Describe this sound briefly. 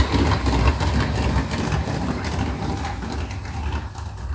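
Lego train carriage on Bricktracks wheels running in miniature steel ball bearings, rolling down a ramp and along plastic Lego track with a fast, even rattle of wheels on rail.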